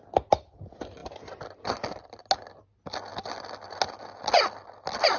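Plastic Lego pieces being handled on a baseplate: a few sharp clicks at the start, then scraping and rubbing of plastic.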